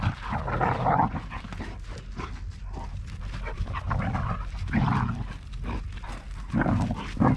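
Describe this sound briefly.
Dogs vocalising in several short, irregular bursts.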